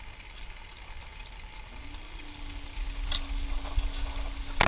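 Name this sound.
power tool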